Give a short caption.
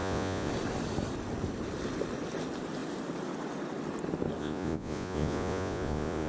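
Surf washing onto a sand beach, with wind on the microphone.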